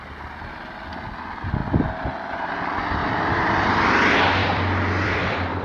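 A car passing on the road, its tyre and engine noise swelling to a peak about four to five seconds in and then fading, over wind and rolling noise on a bike-mounted camera. A few short knocks about two seconds in.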